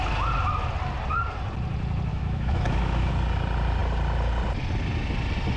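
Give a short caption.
Yamaha Grand Filano scooter being ridden on the road: engine and road noise under heavy wind rumble on the microphone. The rumble jumps abruptly several times.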